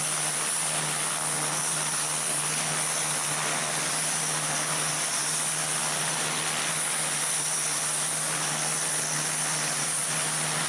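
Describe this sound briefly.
Antonov An-26 twin-turboprop transport running its engines on the ground: a steady propeller drone with a high turbine whine over it.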